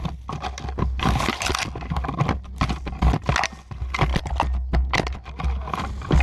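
Action camera tumbling down a steep dirt slope covered in dry leaves, with a rapid, irregular run of knocks and scrapes as it bounces and rolls. The knocking stops right at the end as it comes to rest.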